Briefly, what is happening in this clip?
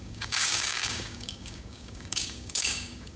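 A small dog's fabric harness being unfastened by hand.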